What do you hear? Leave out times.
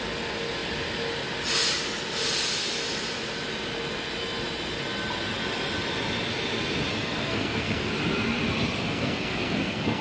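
2000-series Brasília Metro train pulling out of the station.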